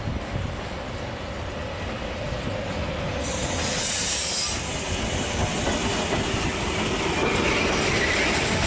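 Trenitalia regional train of double-deck coaches rolling past, getting louder as it comes closer, with wheel clatter over the rails. There is a short high hiss about three and a half seconds in and a wheel squeal near the end.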